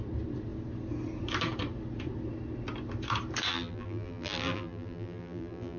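A few short, sharp clicks and taps, the loudest a little after three and a half seconds in, over a low steady hum.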